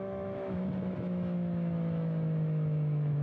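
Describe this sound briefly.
2017 Triumph Street Triple 765RS inline three-cylinder engine through a Scorpion Serket Taper carbon exhaust.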